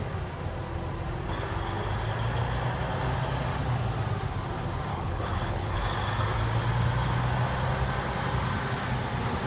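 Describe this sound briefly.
2009 Freightliner Cascadia semi tractor's diesel engine running as the truck is manoeuvred.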